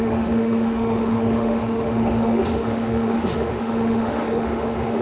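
Running sound inside a JR 205 series electric train with external-fan traction motors: a steady rumble of wheels on rail with a steady hum from the motors, as the train runs at an even speed. Two faint clicks come near the middle.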